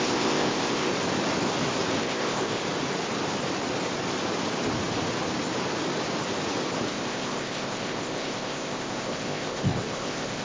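Heavy rain mixed with hail pouring down and splashing into water pooled on a terrace: a loud, steady, dense hiss with faint ticks of impacts.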